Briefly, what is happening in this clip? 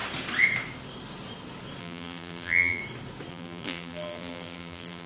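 Handwriting strokes: scratchy rubbing of a writing tool on a surface, a few separate strokes.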